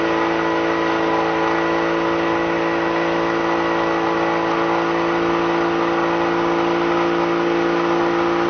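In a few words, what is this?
boat engine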